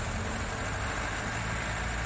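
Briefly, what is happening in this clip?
Steady low rumble of a vehicle's engine, heard from on board as it drives along.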